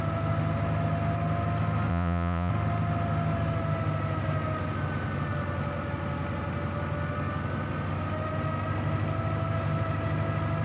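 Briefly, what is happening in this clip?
NH Dabung tractor engine running steadily while it drives a belt-driven wheat thresher, a low hum with a high whine from the spinning thresher on top.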